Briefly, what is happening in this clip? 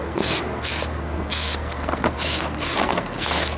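Aerosol spray paint can with a fat cap spraying thick yellow paint in quick hissing strokes, one after another with short breaks, as the letters of a tag are written.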